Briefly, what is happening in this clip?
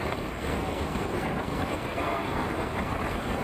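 Steady rumble of a moving vehicle's road and engine noise, with wind buffeting the microphone.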